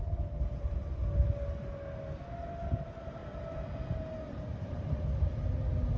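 ÖBB Taurus electric locomotive approaching, its electric drive giving several steady whining tones that drift slowly down in pitch over a low rumble, growing louder as it nears.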